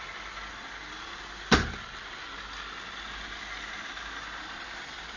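İrobat Queen Q1 robot vacuum running, a steady quiet hum of its motor and brushes, with one sharp knock about one and a half seconds in.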